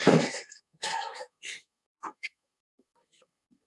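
Handheld eraser wiping a whiteboard in about five quick rubbing strokes over the first two and a half seconds, the first the loudest, then it goes faint.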